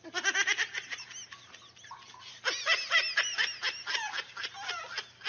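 A person laughing in quick, high-pitched giggles, in two bouts: a short one at the start and a longer one from about two and a half seconds in.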